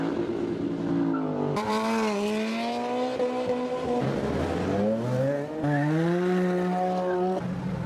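Supercar engines revving and accelerating hard in a string of short clips. Each rise in pitch is cut off abruptly by the next clip, about every two seconds.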